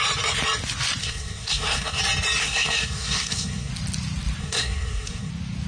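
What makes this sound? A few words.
frying food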